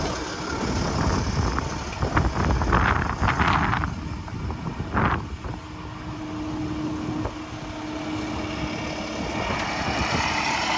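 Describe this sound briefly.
Truck engine idling steadily.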